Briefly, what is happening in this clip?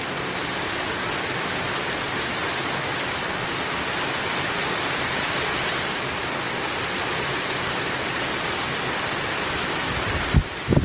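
Steady rain falling on stone paving and a small pond.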